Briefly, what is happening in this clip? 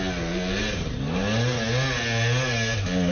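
Dirt bike engine being ridden hard off-road, its pitch rising and falling again and again as the rider works the throttle and shifts through the gears.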